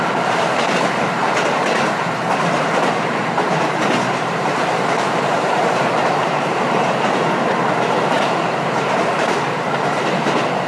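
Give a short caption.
Interior running sound of a KiHa 54 diesel railcar under way, heard from the seat over the engine with a window slightly open: a steady rumble of engine and running gear, with irregular clicks as the wheels pass over rail joints.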